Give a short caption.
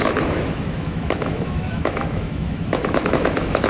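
Fireworks crackling.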